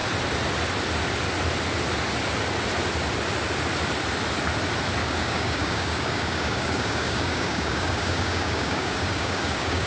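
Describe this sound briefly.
Waterfall cascading down a rock chute into churning whitewater: a loud, steady rush of water.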